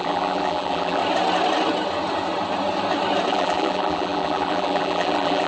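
Sound decoder in an Accurascale model Class 37 diesel locomotive playing the recorded idle of the Class 37's English Electric engine through its small onboard speaker, a steady drone that holds an even pitch.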